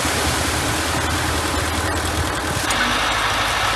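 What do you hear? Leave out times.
An engine running steadily, mixed with people's voices; the sound changes abruptly several times.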